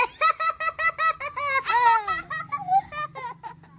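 A young child laughing: a quick run of high-pitched ha-ha syllables, about eight a second, tailing off after about two seconds.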